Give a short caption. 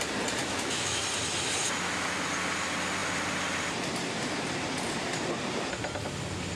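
Heavy railway track-maintenance machines working on the track: dense, steady machine noise and clatter.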